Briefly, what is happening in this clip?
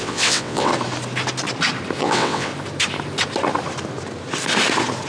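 Tennis rally on a clay court.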